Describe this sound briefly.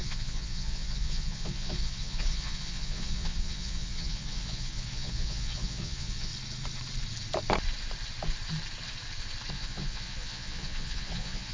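Steak sizzling in hot oil in a pan on a camp stove, with a fork stirring noodles in a bowl close by and a couple of sharp clicks. A low engine drone wavers slowly up and down underneath.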